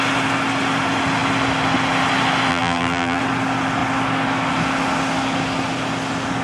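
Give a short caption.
A John Deere C670i combine and a Valtra N163 tractor running steadily at work in the field: a constant engine drone with one steady hum, under a rushing machinery noise.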